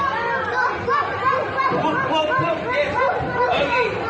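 A class of young children talking and calling out at once, many high voices overlapping in a loud chatter in a large room.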